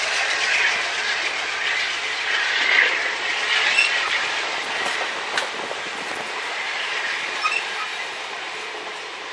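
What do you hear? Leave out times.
Amtrak passenger train cars rolling past as the train departs, the wheels clacking over rail joints with high-pitched squealing from the wheels on and off.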